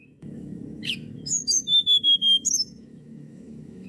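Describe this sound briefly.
Tledekan gunung, a blue-and-orange flycatcher, singing in short phrases of quick, high whistled notes.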